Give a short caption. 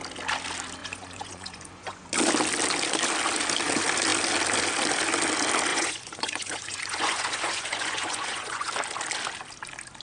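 A stream of water pouring into a half-full plastic basin.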